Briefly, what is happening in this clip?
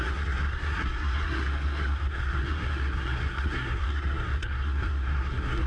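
Touring motorcycle's engine running steadily at road speed, heard with wind noise on the fairing-mounted camera.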